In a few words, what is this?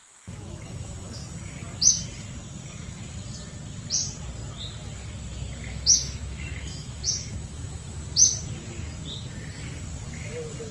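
bird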